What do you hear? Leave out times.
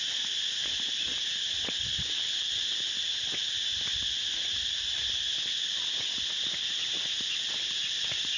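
Steady high-pitched drone of an insect chorus, unbroken.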